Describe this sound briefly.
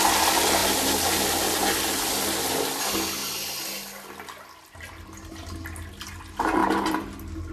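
1990 American Standard Afwall toilet flushing.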